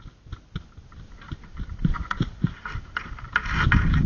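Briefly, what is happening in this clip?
Wild turkey wings beating and thrashing through grass close by.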